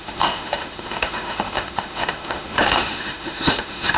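Sheets of printer paper being handled and turned over: light rustling with a few sharp snaps of the paper, the loudest about half a second in and again near three seconds.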